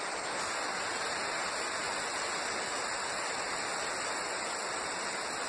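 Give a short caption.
CNC wood lathe cutting a spinning wooden blank.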